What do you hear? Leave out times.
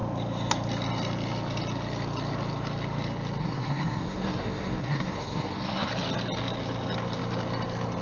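Battery-powered Trackmaster Thomas toy engine running on plastic track, its motor and gears whirring steadily.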